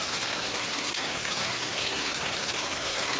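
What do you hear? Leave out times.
Water drops pattering steadily on wet surfaces: a dense, even patter of many small drips over a soft hiss, with no pause or change.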